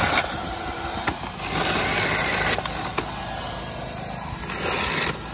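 WORX JawSaw battery-powered chainsaw running and cutting through small fallen branches. It gets louder in stretches about one and a half seconds in and near the end, with a few sharp clicks.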